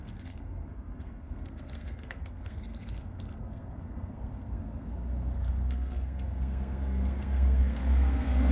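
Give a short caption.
A cat crunching dry kibble.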